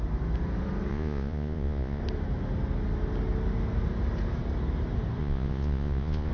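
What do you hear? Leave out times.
Car engine accelerating hard from a standstill, heard from inside the cabin, with the engine pitch rising and shifting through the gears.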